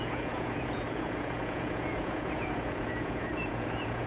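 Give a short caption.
Steady low hum of an idling vehicle engine.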